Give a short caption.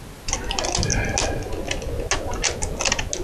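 Scattered light clicks and rustling of hands working at the small board on a laptop's LCD panel, peeling back its foil cover and handling the cable connector.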